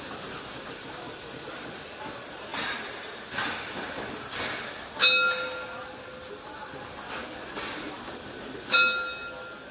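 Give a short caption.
Narrow-gauge steam train of the Molli railway running along street track close by.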